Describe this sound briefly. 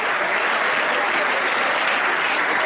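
Crowd applauding: steady, dense clapping with no break.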